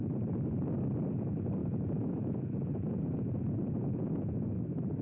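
Loud, steady rush of wind buffeting the microphone of a phone held at a moving car's side window, mixed with the car's road noise.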